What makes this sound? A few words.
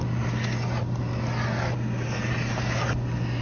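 craft knife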